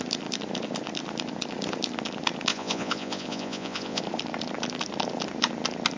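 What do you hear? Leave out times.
Kitten purring steadily close to the microphone, with quick wet smacking clicks as it suckles on a shirt as if nursing, which the owner takes for a sign that it misses its mother.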